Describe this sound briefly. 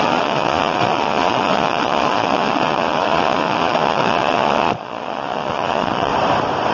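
Heavy tropical rain pouring steadily onto trees, grass and a flooded yard, a dense even hiss. It dips and swells back a few times.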